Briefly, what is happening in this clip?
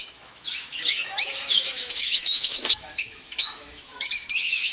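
Flock of rosy-faced lovebirds chattering, a dense high twittering.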